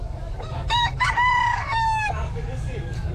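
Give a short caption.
Many gamecocks crowing one after another and over each other, with some clucking, as from a yard full of caged roosters.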